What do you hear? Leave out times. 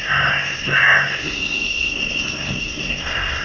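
Forest ambience: a steady high-pitched insect drone, with short bird calls repeated in clusters over it.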